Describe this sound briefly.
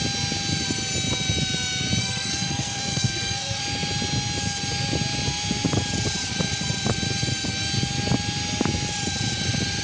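A running motor: a steady mechanical whir with a slightly wavering tone over a rough low rumble.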